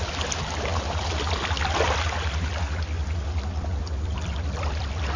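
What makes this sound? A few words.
ocean waves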